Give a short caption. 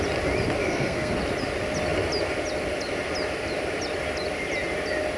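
Birds singing in the open.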